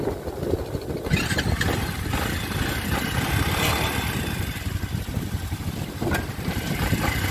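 ATV quad bike engine running as the bike creeps forward at low speed, a steady low rumble.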